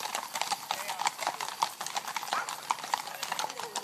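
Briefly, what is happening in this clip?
Hooves of several horses walking on a paved road: a steady, uneven run of clip-clop strikes.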